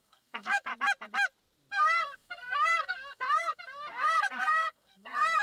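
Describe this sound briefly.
A flock of Canada geese honking in flight.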